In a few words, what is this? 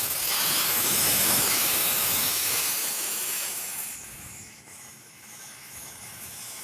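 air compressor drain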